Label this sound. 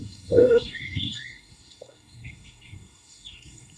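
wind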